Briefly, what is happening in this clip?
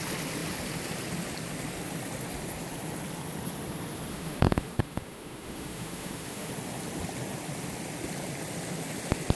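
Snowmelt creek rushing over rocks and forest floor.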